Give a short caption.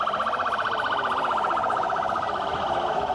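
An escort vehicle's siren sounding continuously, its pitch sweeping up and down with a fast warble, over the noise of a crowd.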